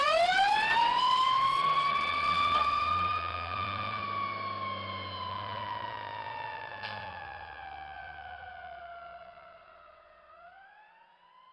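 Fire engine siren winding up from a low growl to a high wail over about three seconds, then slowly coasting down in pitch for several seconds and winding up again near the end, the slow spin-up and coast-down typical of a mechanical siren. The engine's diesel rumble pulls away underneath, and the whole sound fades as the truck drives off.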